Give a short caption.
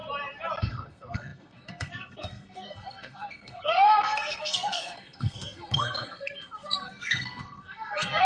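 Basketball bouncing on a hardwood gym floor amid players and spectators shouting and calling out.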